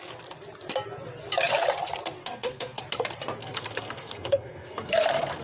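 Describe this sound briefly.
Gond katira sharbat with ice being mixed by pouring it back and forth between a steel mug and a steel bowl.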